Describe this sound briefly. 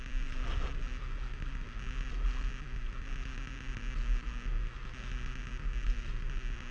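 Wind buffeting the microphone over open water, a heavy, uneven rumble, with a steady low hum and water noise underneath.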